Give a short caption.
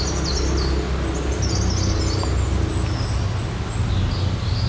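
Birds chirping faintly in short high calls scattered through, over a low steady hum.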